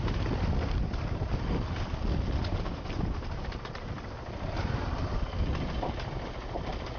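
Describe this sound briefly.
KTM 690 Enduro R's single-cylinder engine running on the move, with frequent knocks and thumps from the bike over rough ground and wind on the microphone.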